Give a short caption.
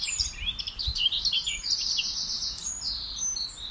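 Small songbirds chirping and trilling faintly in the background, in clusters of quick high notes that come and go.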